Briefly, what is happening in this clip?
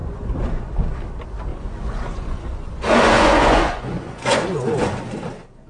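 Low, steady rumble of a car driving on a rough lane.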